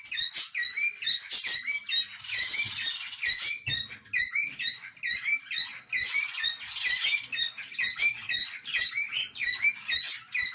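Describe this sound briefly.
Cockatiels calling.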